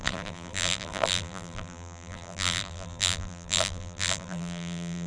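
Ratchet wrench with a 13 mm socket clicking in about six short bursts as it loosens the bolt holding a knock sensor to the engine block.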